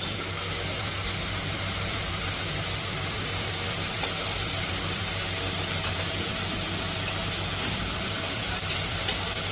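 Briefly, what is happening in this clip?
Scattered sharp metallic clicks and taps of hand tools, tin snips and a screwdriver, being worked on a fan coil, over a steady low hum.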